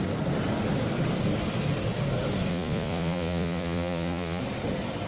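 Steady, even background din of a busy exhibition hall, a constant hiss with no single sound standing out.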